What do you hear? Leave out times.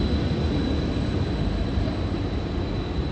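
Tram running on its tracks: a steady low rumble with a thin, steady high-pitched whine over it.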